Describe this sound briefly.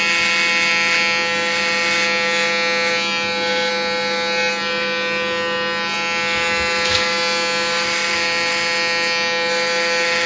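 Electric hair clippers buzzing steadily as they shave short hair at the nape of the neck.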